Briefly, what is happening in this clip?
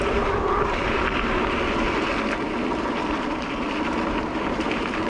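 Mountain bike (a 29er) coasting fast down rough dirt singletrack: a steady rumble of knobby tyres rolling over dirt and rock, with the frame and drivetrain rattling.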